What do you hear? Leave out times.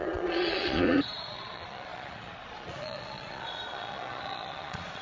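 Volleyball play in a large, echoing sports hall.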